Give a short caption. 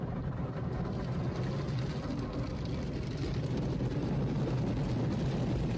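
Rotating brushes of an automatic car wash scrubbing over the car's windshield and bodywork, with water and foam spraying, heard from inside the cabin.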